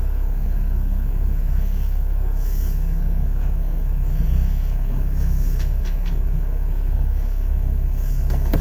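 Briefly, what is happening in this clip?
Jeep Wrangler JL engine running at low revs, heard from inside the cabin: a steady low rumble with brief rises in revs, and scattered clicks and knocks.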